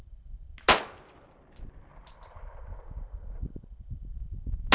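Two pistol shots fired at a slow, aimed pace about four seconds apart, each with a short echo.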